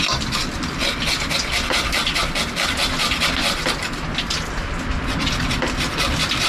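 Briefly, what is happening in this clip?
Campfire crackling, with knocks and clinks of metal cooking gear being handled over it.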